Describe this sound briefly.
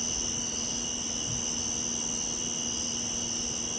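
A chorus of crickets trilling steadily on a summer night, a continuous high-pitched sound that never breaks, with a faint steady low hum beneath it.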